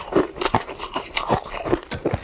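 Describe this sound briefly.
Close-up chewing and crunching of mouthfuls of shaved ice: dense, rapid crunches.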